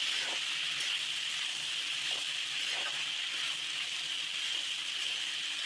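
Sliced spiny gourd (chathail) and potatoes sizzling in hot oil in a kadhai, with a steady hiss and a spatula scraping the pan now and then as the vegetables are stirred.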